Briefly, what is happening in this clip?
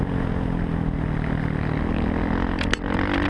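Dirt bike engine ridden hard, heard from the rider's helmet: its pitch climbs and drops again and again as the throttle opens and closes through the gears.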